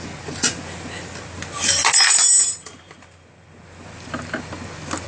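Small metal parts clinking and rattling as the water heater's thermostat and element fittings are handled, with light clicks and taps and one loud burst of ringing metallic clinks about one and a half seconds in.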